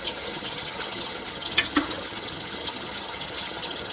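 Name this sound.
frying pan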